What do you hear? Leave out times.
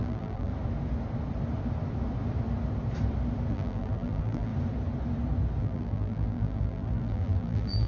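City bus driving along a street, heard from inside: a steady low rumble of the running gear and road with a constant low hum.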